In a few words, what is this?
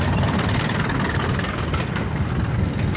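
diesel locomotive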